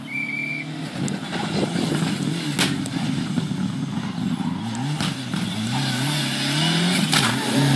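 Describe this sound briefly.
Mitsubishi rally car approaching flat out and passing close by.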